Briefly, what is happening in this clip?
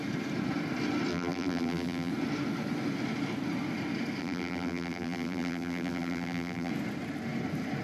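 Tugboat's diesel engine running steadily as it pushes a barge, with wind on the microphone.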